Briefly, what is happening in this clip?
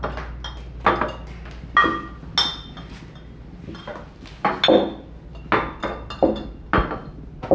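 Glass bottles and glasses clinking and knocking as they are handled and set down on a table: a string of irregular sharp clinks, some ringing briefly.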